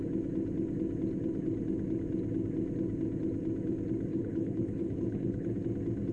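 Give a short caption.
Front-loading washing machine drum spinning, heard from inside the drum: a steady motor hum with a fast pulsing rattle.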